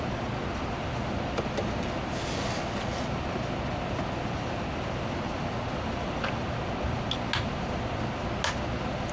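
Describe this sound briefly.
A few sharp clinks and knocks of a metal spoon and a ceramic mug as tea is stirred and the mug is handled, over a steady low rumbling background.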